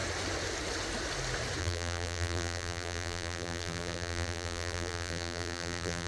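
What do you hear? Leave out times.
Steady, even rushing background noise with a few faint ticks.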